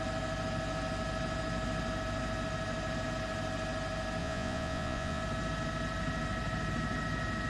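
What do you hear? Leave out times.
Helicopter engine noise, heard from the aircraft carrying the camera: a steady drone with a constant high whine made of several pitches.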